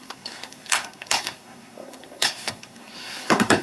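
Sharp clicks and knocks from two hard-plastic handheld cordless screwdrivers as they are handled and set down on a wooden table. There are about five clicks, two of them close together near the end.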